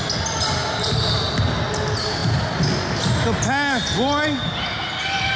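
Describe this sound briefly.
A basketball being dribbled and bouncing on a hardwood gym floor, with voices calling out, all echoing in a large hall.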